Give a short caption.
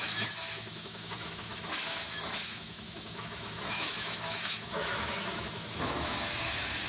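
Hiss of a water jet spraying, with a voice talking over it for much of the time.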